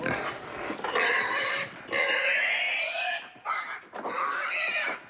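A domestic pig squealing loudly in a string of long, shrill squeals about a second each, with short breaks between them. These are distress squeals from a pig being handled and lifted out of its pen.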